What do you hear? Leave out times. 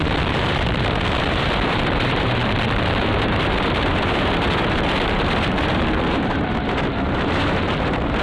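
Race car engine heard loud from inside its stripped cabin, its pitch climbing and falling as it is driven hard on and off the throttle.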